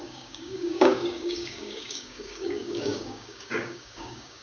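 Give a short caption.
Tap water running into a stainless steel sink while something is rinsed by hand under the stream, with a few sharp knocks and clatters.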